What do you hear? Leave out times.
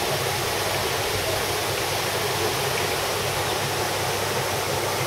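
Steady, even hissing background noise with no distinct events.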